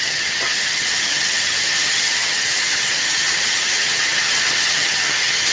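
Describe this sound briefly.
Steady hiss of steam escaping from a Saxon IV K narrow-gauge steam locomotive, venting through its open cylinder drain cocks. No exhaust beats can be heard.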